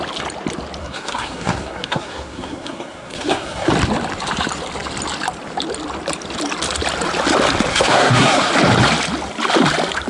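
Flowing river water, a steady rushing hiss, with scattered sharp knocks; it grows louder from about seven and a half seconds in, then drops back near the end.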